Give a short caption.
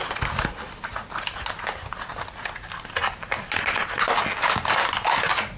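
Paper box and clear plastic packaging tray rustling and crinkling in irregular bursts as they are handled and opened, with a few sharp clicks.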